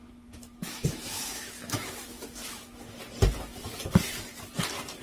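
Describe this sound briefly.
A cardboard shipping box being opened.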